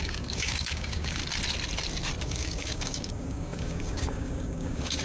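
Steady low rumble of wind and sea on a head-mounted camera's microphone, with scattered light clicks and taps from handling the gaff, rod and reel while unhooking a landed fish.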